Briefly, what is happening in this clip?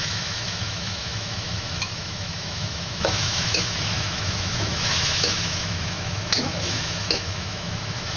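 Pork kidney slices and vegetables sizzling in a wok in their sauce while a metal spatula stirs and tosses them, scraping and clacking against the wok many times, over a steady low hum.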